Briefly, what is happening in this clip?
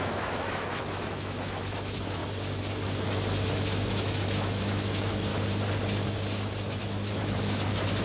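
An engine running at a steady speed, a constant drone with a low hum, with wind buffeting the microphone.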